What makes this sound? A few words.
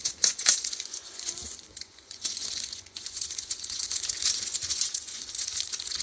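rustling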